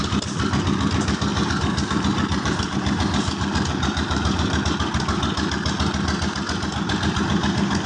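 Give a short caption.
Engine of a site concrete mixer running steadily.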